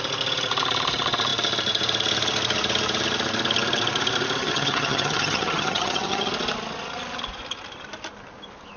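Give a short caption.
Paramotor's two-stroke engine and propeller droning overhead, the pitch slowly bending as it flies past.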